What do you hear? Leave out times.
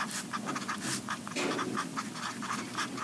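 Felt-tip marker faintly scratching across paper in many short strokes as words are written out.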